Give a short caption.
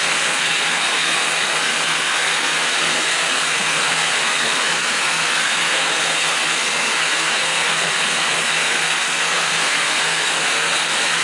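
Steady background hiss of a recording, with a faint low hum underneath, unchanging throughout.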